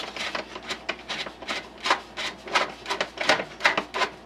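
Wire-mesh safety cage being bolted by hand inside a styrofoam cooler: a run of short scraping, rubbing strokes, about three a second.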